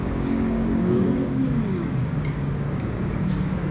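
Road traffic: a motor vehicle's engine running close by, its note dropping about one and a half seconds in.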